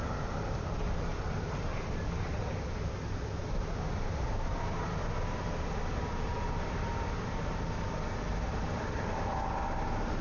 Bedford Railway Station, Platform 4.